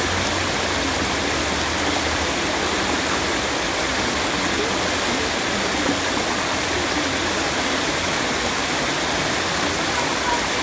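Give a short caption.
Water rushing steadily over a small stepped stone cascade and down a shallow, rocky stream bed.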